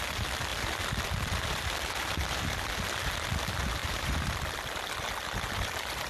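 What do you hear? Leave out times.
Steady rain falling on water and wet paving, an even hiss.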